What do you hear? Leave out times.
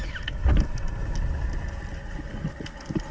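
Underwater camera sound of a freediver swimming: muffled rushing and gurgling of water around the housing, with a few dull knocks.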